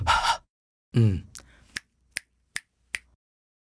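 A man snapping his fingers five times in an even rhythm, about two to three snaps a second, just after a short voiced sound from him.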